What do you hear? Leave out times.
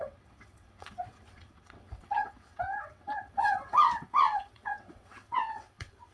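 Puppies whining and yipping while they crowd together over raw meat.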